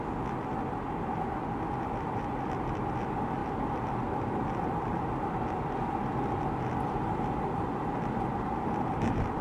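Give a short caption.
Steady road and engine noise from a moving car, picked up inside the cabin by a dashcam.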